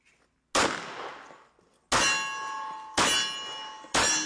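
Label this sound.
pistol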